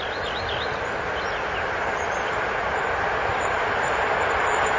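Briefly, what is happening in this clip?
Distant passenger train hauled by an EP07 electric locomotive, approaching: a faint, steady rushing that grows gradually louder.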